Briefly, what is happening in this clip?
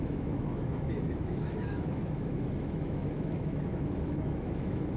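Steady low drone of a Southern Class 171 Turbostar diesel multiple unit under way, heard from inside the passenger saloon: underfloor diesel engine and running noise, with faint scattered clicks from the wheels and rails.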